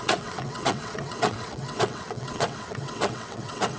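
Epson EcoTank ET-2760 inkjet printer printing a page: a steady mechanical running sound with repeated sharp clicks, about three a second.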